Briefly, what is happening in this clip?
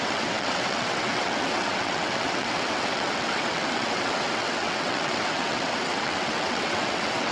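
Waterfall plunging into a rocky gorge: a steady, even rush of falling water.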